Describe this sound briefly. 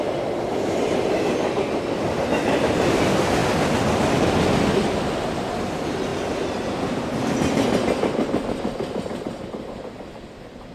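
Freight train cars rolling past at trackside, the wheels clattering over the rail joints.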